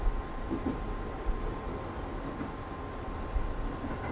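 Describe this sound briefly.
JR East 415 series electric multiple unit running along the track, heard from inside its front car: a steady rumble of wheels on rail with a faint steady high tone.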